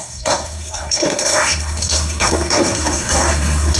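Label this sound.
stirring pan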